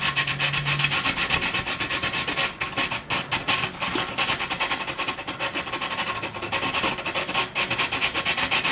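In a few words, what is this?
sandpaper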